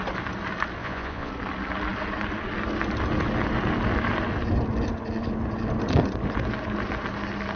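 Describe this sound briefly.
Wind rushing over a camera's built-in microphone while riding a folding e-bike along a trail, with a steady low hum underneath.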